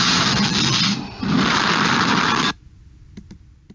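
Two loud, harsh bursts of rushing noise, each just over a second long, with a short gap between them. The sound cuts off suddenly a little under three seconds in, and a few faint clicks follow.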